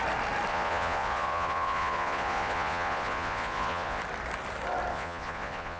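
Audience applauding, with a few voices over the clapping; the applause swells about two seconds in and then fades away toward the end.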